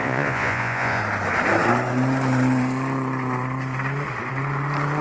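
Rally car engine revving hard as the car approaches on a gravel stage. Its pitch climbs, drops briefly at a gear change about two seconds in, climbs again, and dips once more just after four seconds.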